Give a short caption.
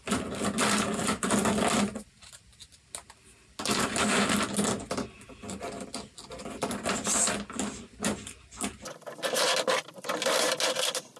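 Plastic toy train track sections clattering and clicking as they are handled from a pile and snapped together end to end, in irregular bursts with short pauses.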